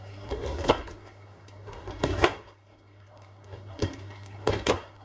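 Kitchen knife slicing through carrots on paper over a stainless steel sink drainer: about five sharp knocks at uneven intervals as the blade cuts through and hits the steel, over a steady low hum.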